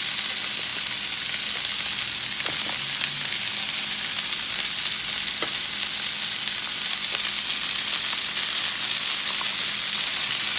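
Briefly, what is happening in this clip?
Diced red onion, celery, carrots and peppers sizzling in hot oil and lamb drippings in a stainless steel sauté pan, a steady frying hiss. A few short knocks stand out now and then.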